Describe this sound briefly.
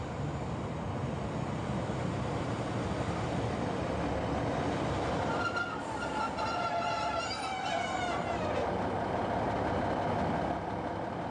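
London Midland Class 150 Sprinter diesel multiple unit running through a station: steady diesel engine and wheel-on-rail noise.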